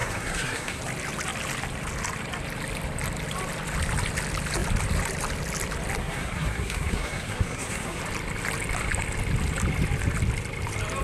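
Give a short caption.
Wind buffeting the microphone in uneven gusts over open river water, with faint lapping of small waves.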